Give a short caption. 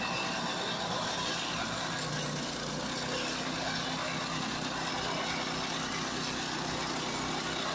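8 HP gasoline engine of a walk-behind flail mower running steadily as the mower cuts through tall grass.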